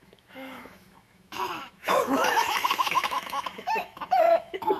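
A baby laughing: a couple of breathy gasps, then a long run of rapid giggles starting about two seconds in, and a few short giggles near the end.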